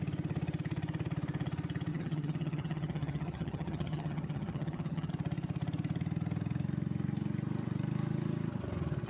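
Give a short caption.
An engine running steadily at an even speed throughout.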